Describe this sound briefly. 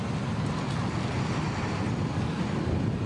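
Military armoured vehicles driving: steady engine and road rumble.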